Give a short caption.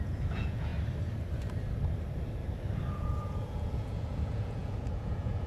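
Distant, steady rumble of an EMD GP-series ("Geep") diesel road-switcher locomotive moving slowly.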